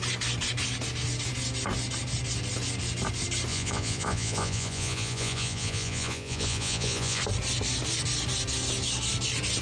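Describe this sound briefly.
Sandpaper rubbed by hand in quick back-and-forth strokes over the wet, paint-covered metal body of an old KitchenAid stand mixer, a steady scratchy rasp.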